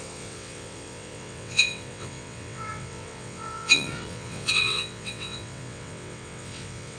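Metal spoon clinking against glass seasoning jars while seasoning is scooped out. There is one sharp clink just under two seconds in, another about four seconds in, then a quick run of clinks right after.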